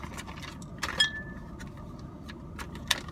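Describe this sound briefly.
A ration snack pouch being opened and handled: irregular crinkling and sharp clicks.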